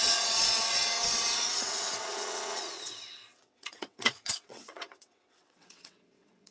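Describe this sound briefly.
Table saw cutting a wooden board fed along the fence.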